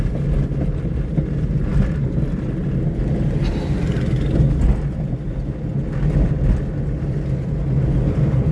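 A Toyota car driving along a rough, unpaved road, heard from inside the cabin: a steady low rumble of engine and tyre noise.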